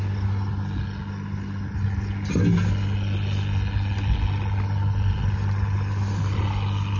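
A pickup truck engine idling with a steady low hum. A single sharp click, like wire or a tool striking, comes about two and a half seconds in.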